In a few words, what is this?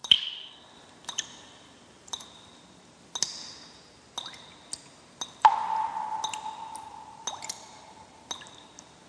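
ticking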